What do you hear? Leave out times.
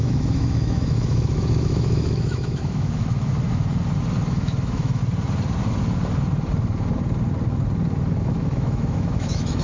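A motor vehicle running steadily on the move, with constant low engine and road noise.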